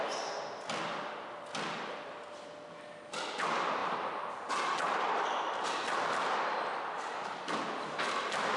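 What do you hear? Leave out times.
Squash rally.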